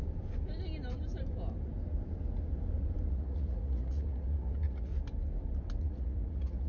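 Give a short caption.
Steady, deep drone of a ship's engine and machinery heard from the open deck while the vessel is underway.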